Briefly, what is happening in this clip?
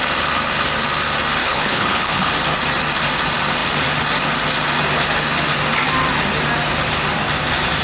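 Steady hum and noise of factory machinery running.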